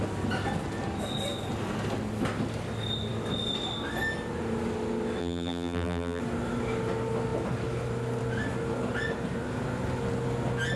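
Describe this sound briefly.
Inside the motor car of a JNR 103 series electric train running at speed: the steady hum and whine of its traction motors and gears over the rumble of the wheels, with occasional rail-joint clicks.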